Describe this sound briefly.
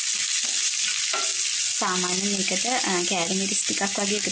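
Chopped garlic, red onion and curry leaves sizzling in hot oil in a non-stick frying pan, stirred with a metal spoon.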